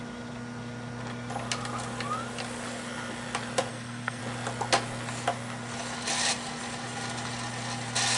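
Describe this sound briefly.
Samsung DVD-V9800's VHS transport winding a cassette at high speed over a steady motor hum.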